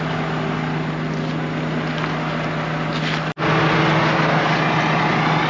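Combine harvester's diesel engine running steadily with a low, even hum. It breaks off for an instant about three and a half seconds in and comes back a little louder.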